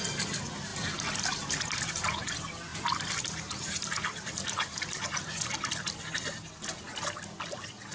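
Bathwater splashing, dripping and trickling in a tub as hands scoop, pour and scrub it over a baby monkey, in many small irregular splashes.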